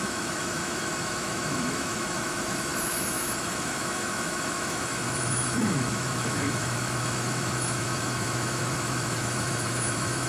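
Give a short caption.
Precision Matthews PM935TV milling machine running steadily, its spindle driving a tiny 1/16-inch end mill that cuts a pocket in a steel Remington 700 receiver: a steady whine made of several held tones.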